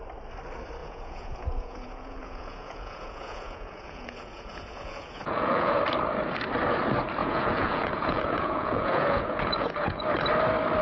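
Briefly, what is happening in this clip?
Electric drivetrain of a Traxxas TRX-4 scale RC crawler, a Hobbywing Quicrun Fusion brushless motor and gearbox, whining as it drives over dirt, with small clicks and rattles.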